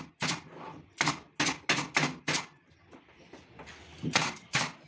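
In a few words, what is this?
knocking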